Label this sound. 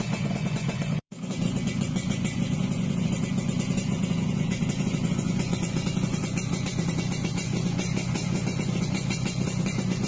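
motorcycle exhaust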